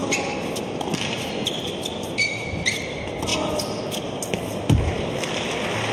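Tennis rally on an indoor hard court: sharp racket-on-ball hits and ball bounces, with a few short shoe squeaks, and a heavier thump about four and a half seconds in.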